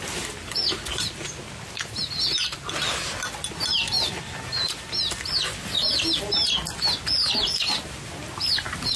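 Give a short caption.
Chicks peeping constantly.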